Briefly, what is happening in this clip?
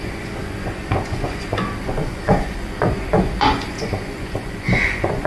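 Light, scattered taps and scrapes of a wooden spatula against a stainless steel pressure cooker as water with green peas is stirred.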